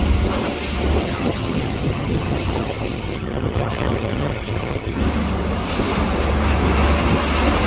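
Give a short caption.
A motorboat running underway on choppy water: a low engine drone that swells and fades, under a steady rush of water and wind.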